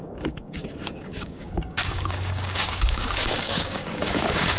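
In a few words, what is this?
shotgun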